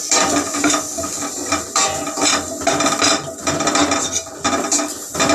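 A spoon stirring and scraping potato cubes coated in roasted chili powder around a stainless steel pot, in irregular scraping strokes.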